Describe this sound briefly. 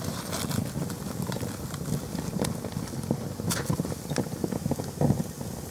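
White canvas plimsolls burning in a fire, crackling with a dense run of small pops and a few sharper snaps.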